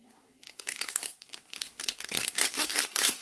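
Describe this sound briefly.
Plastic-foil sachet of cat milk powder crinkling as a hand shakes and squeezes it to empty the powder into a plastic cup, in spells with a few short pauses.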